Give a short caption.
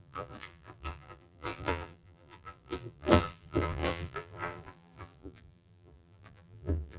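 Scattered light metallic clinks and knocks as the main bearing caps and their bolts are handled and set onto a Ford 9-inch third member's carrier bearings.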